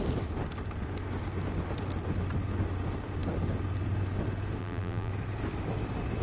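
2024 BMW F800 GS parallel-twin engine running at low revs as the bike rolls along at about 20 mph, with wind rushing over the microphone. The steady low engine note fades near the end.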